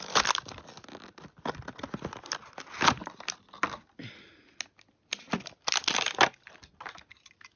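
Cardboard-and-plastic blister package of a diecast toy car being torn open by hand: bursts of tearing and crinkling plastic for about seven seconds, then only faint handling.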